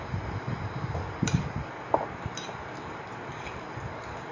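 Gulps of orange juice being swallowed from a glass, then a few light clicks and a short clink as the glass is set down on the table. A faint steady hum runs underneath.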